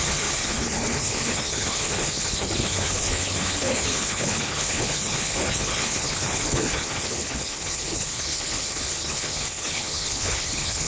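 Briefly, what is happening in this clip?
High-pressure washer jet spraying water against the side of a tanker trailer's tank: a steady, loud hiss that holds unbroken throughout.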